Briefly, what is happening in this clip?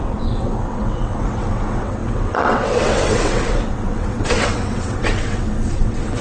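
Handling sounds while breading a pork cutlet.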